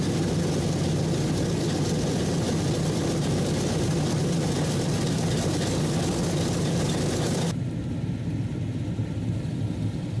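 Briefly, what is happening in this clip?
Bizon combine harvester running while harvesting wheat.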